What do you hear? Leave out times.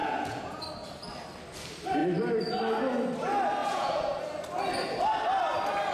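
Basketball game in a large, echoing gym: a ball bouncing on the court amid shouting voices, with sharp knocks throughout.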